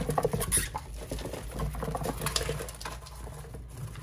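Hamster scurrying over wood-shaving bedding: light, irregular rustling and pattering with a few sharper scratchy clicks, the loudest within the first second.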